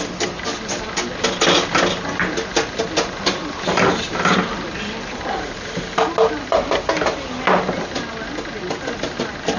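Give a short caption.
Irregular light taps and clicks of a watercolour brush dabbing paint onto paper and working against the palette. The taps come in small clusters with short gaps between them.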